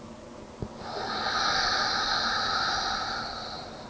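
A slow, steady breath through the nose, an airy hiss that swells in about a second in and fades out near the end, lasting roughly three seconds. It is one paced four-count breath of box breathing (sama vritti pranayama).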